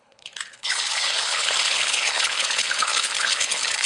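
Hot oil sizzling and crackling, as in frying, starting abruptly about a second in after a few faint crackles and running on steadily.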